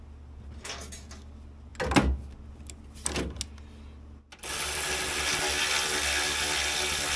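A handheld power drill runs steadily for about four seconds, starting about halfway in, after a few short knocks of parts being handled in the sled's drive.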